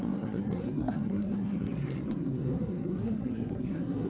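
Off-road race kart engines running at a distance, a steady low drone without big revs, as the field circulates at caution pace.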